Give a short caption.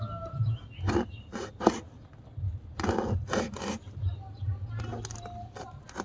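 A small kitchen knife slicing red chilies on a wooden cutting board: sharp taps in short clusters.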